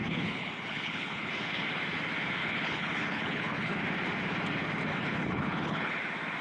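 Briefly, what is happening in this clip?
John Deere 9460R tractor's diesel engine running steadily under load, pulling a Bunning manure spreader that is throwing out chicken litter.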